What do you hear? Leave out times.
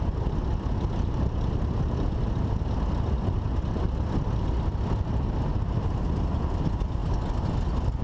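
Piper Super Cub's engine running steadily at low power through the landing rollout and taxi, with a loud steady low rumble.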